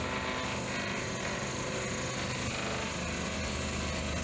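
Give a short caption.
Turbosawmill Gladiator M12 swingblade sawmill running under a steady engine drone.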